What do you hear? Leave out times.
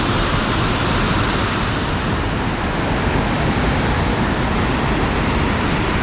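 Steady rushing of muddy floodwater: a waterfall pouring off rock ledges into a swollen, fast-flowing river.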